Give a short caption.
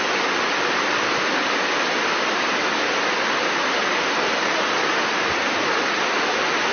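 Waterfall.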